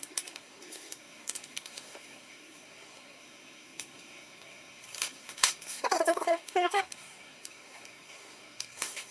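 Scattered light clicks and scrapes of a small pointed tool and scissors working leftover embroidery foam out of a puff-embroidered patch on stitched fabric, with a denser, rasping stretch of handling about five to seven seconds in.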